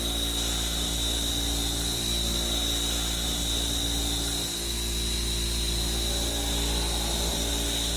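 Doosan CNC machining centres end-milling full-width slots in metal: a steady high-pitched cutting whine over the drone of the spindle, dipping briefly about four and a half seconds in.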